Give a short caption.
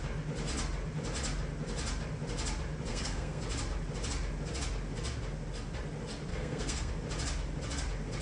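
Fairbanks Morse 32E six-cylinder two-stroke diesel running steadily.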